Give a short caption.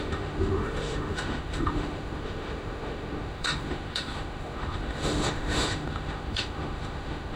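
Close chewing of a crisp, juicy apple slice, with a few sharp crunching bites.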